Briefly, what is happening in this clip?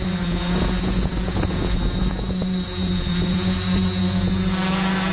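Quadcopter's electric motors and propellers buzzing in flight, with a steady hum and a high whine.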